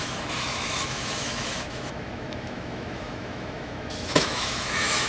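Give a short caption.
Insulation foam pieces and a paper template being handled: rubbing and rustling in two stretches.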